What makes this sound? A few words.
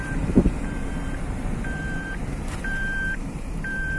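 car warning chime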